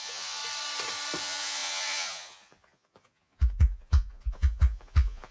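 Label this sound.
power saw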